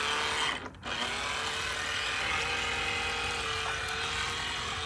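Small 1S electric motor of a cheap RC boat whining steadily as the boat runs, cutting out briefly about a second in and then winding back up to a steady pitch. The boat is not getting up on plane.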